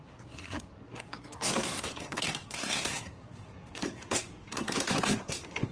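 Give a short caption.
Light metallic clicks and rattles as the Seiko Sonola wall-clock movement is handled, with a few single clicks after them.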